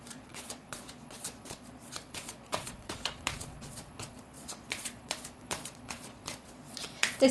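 A deck of oracle cards being shuffled by hand: a quick, irregular run of soft card clicks and slaps.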